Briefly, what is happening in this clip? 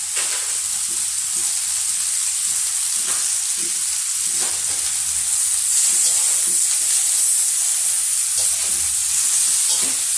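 Chopped baby sawi greens sizzling as they are stir-fried and wilted in a wok, with a slotted metal spatula scraping and tapping the pan now and then.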